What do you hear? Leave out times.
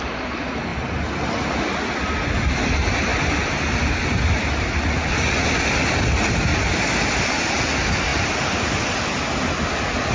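Wind buffeting the microphone over a steady wash of small waves breaking on a shallow beach.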